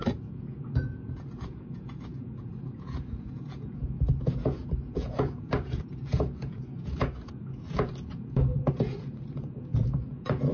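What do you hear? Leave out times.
Kitchen knife cutting bell peppers on a wooden cutting board: irregular knocks of the blade on the board.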